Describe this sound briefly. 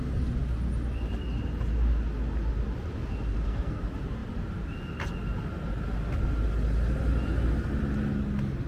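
City street traffic.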